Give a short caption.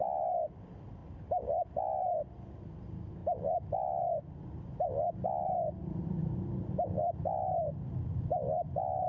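Spotted dove cooing in repeated short two-part coos: a few spaced calls, a pause.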